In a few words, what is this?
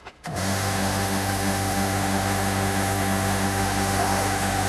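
pressure washer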